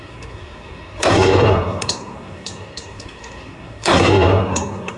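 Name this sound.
pistol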